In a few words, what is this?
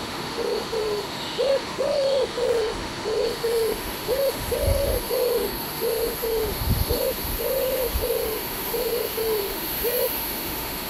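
bird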